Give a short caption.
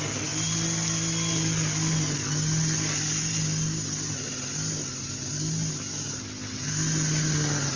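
Petrol brush cutter fitted with nylon trimmer line running, its engine revving up and dropping back over and over as the throttle is worked while cutting grass.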